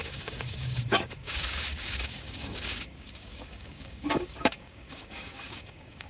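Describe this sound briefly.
A stiff hand brush scrubbing in strokes over a wet, soapy steel skid plate, with a garden hose running water over the tiles. A few short sharp knocks and scrapes fall between the scrubbing strokes.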